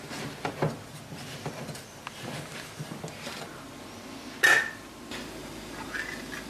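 Metal food cans being opened by hand. First come light clicks and scrapes of metal on metal from a handheld can opener. Just before four and a half seconds in there is one loud, sharp metallic snap with a brief ring.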